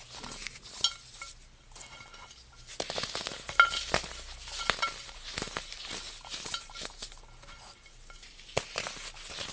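Coloured chalk pieces being crushed and crumbled by hand in a ceramic bowl: an irregular run of crunches and crackles, with pieces clinking against the bowl.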